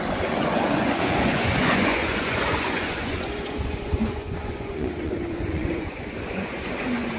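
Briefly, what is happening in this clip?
Small sea waves washing and lapping against a concrete seawall and breakwater blocks.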